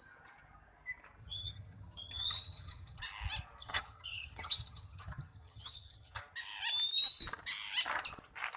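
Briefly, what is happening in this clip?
Caged oriental magpie-robins (kacer) calling and singing in short rising whistles and chirps.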